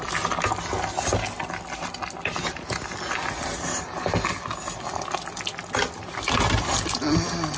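Wooden spatula stirring chunks of chicken, potato and carrot in a black pot, with scattered knocks and scrapes of the spatula against the pot and the moving food; the loudest knock comes about two-thirds of the way in.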